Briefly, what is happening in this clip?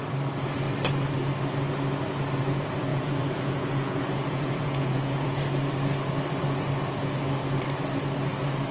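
Steady low mechanical hum, like a fan, with a few faint clicks as small parts are worked loose inside an open hard drive.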